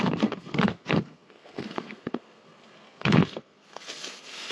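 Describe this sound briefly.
Camping gear being handled and set down: a series of knocks and clatters.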